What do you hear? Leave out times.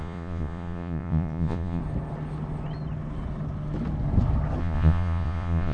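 Boat engine running with a steady low hum, with scattered knocks and clicks over it.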